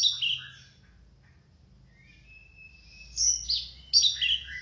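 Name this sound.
thrush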